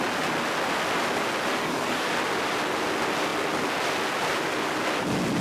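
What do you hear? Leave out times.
Heavy wind rush over an onboard camera on a Ducati V-twin superbike at speed down a straight.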